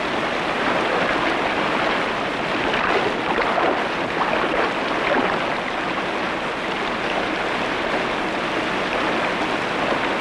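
Steady rushing of running water, with a few short splashes about two and a half to four and a half seconds in as someone wades and sloshes through shallow muddy water.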